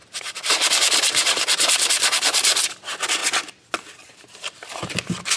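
Hand sanding: a folded sheet of sandpaper rubbed back and forth over a hardwood block in fast, even strokes. It starts about half a second in and stops about two and a half seconds in, with only fainter, uneven scraping after that.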